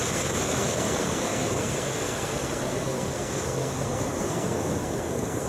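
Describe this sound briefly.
Surf breaking and washing up a shingle beach.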